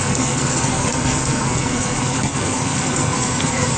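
Meat frying in a lidded pan, a steady sizzle as it renders its fat, with one sharp click about two and a half seconds in.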